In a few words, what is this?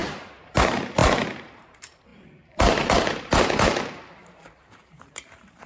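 pistol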